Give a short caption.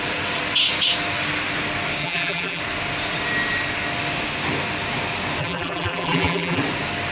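PRIMO Medis-100 stainless-steel delivery robot driving on a tiled floor: a steady rolling rumble from its drive motors and wheels with a faint hum, growing slightly fainter.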